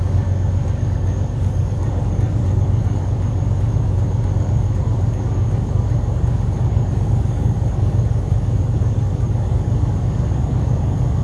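Semi-truck diesel engine held steady at raised revs from inside the cab, the driver's foot on the throttle so the air compressor builds brake pressure toward 120–125 PSI.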